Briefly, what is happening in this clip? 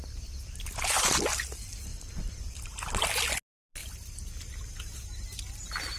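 Wet paddy-field mud and water sloshing.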